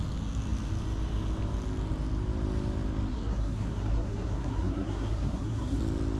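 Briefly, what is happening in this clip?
Steady outdoor background rumble of road traffic, with no single event standing out.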